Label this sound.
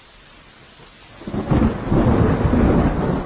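thunder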